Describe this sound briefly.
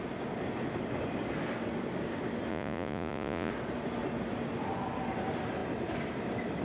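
Freight train of autorack cars rolling past at steady speed, a continuous rumble of wheels on rail with clacking over the rail joints.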